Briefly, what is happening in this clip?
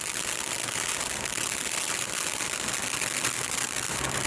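Ghosa fountain firework by Standard Fireworks burning: a steady hiss of spraying sparks with dense crackling throughout.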